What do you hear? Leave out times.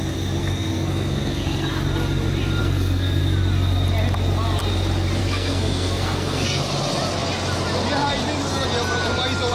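Street traffic: a vehicle engine passes close by.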